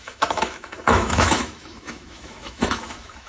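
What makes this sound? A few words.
cat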